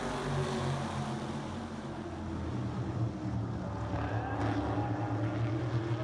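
A pack of 350 supermodified race cars lapping an oval, their small-block V8 engines making a loud, steady drone. Part of the pitch briefly rises about halfway through as cars accelerate.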